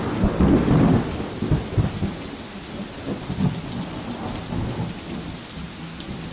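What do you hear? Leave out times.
Thunderstorm.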